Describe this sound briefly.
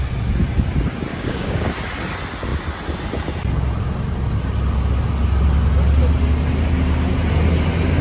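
A car driving through deep floodwater in the rain: water washing and spraying against the body over the engine's low, steady drone.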